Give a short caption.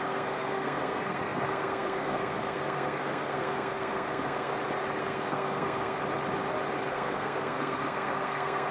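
Steady machine hum: a constant drone with a few held tones over an even hiss.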